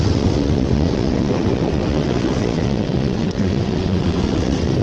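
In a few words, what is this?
freight train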